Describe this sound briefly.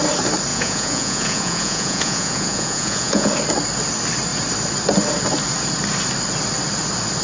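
Steady chorus of insects, a continuous high-pitched drone.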